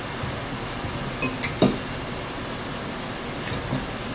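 Forks clinking and scraping against a plate and a salad bowl as two people eat. There are a few short sharp clinks about one and a half to two seconds in, and more a little before the end.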